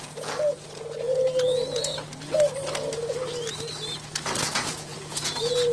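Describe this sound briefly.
Domestic ringneck doves (burung puter) cooing over and over in short repeated calls. Many sharp clicks of beaks pecking dried corn from a plastic cup and some wing flutters run through it, over a steady low hum.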